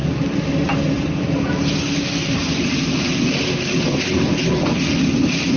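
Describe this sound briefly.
Noodles frying in a carbon-steel wok over a gas wok burner.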